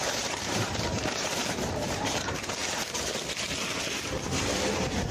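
Newspaper wrapping crinkling and rustling as it is pulled open and stripped off a tissue-wrapped potted-plant root ball, a dense crackle with many small crisp snaps.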